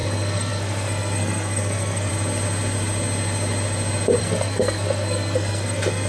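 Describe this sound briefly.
Washing machine on its spin cycle, a steady drone throughout.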